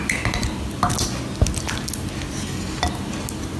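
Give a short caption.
A serving spoon clinking and scraping against a pan and a ceramic bowl as thick chickpea curry is spooned across. There are scattered light clicks and a few longer scrapes.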